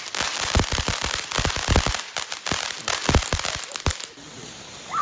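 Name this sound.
firework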